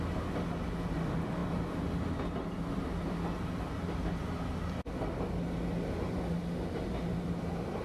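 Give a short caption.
Nankai 2230-series electric train, a 1970-built car, running along the line, heard from inside the front of the car: a steady running rumble with a low hum that swells and fades, and occasional clicks from the wheels.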